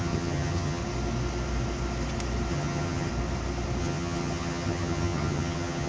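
Steady hum and hiss from a freshly repaired Stetsom HL 1200.4 car amplifier sitting powered up and idling with its cooling fan running, no signal yet playing through it.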